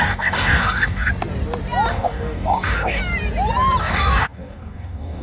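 A group of young people hollering and calling out in excitement, many high voices rising and falling over one another over a background of crowd noise. It cuts off suddenly about four seconds in, leaving only a faint low hum.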